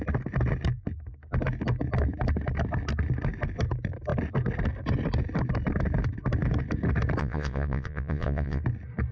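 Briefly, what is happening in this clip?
Pole-mounted camera scraping and knocking against the rock wall of a narrow drilled well shaft as it is lowered, many small scrapes and knocks over a low rumble.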